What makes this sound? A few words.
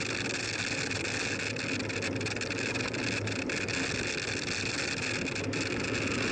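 wind noise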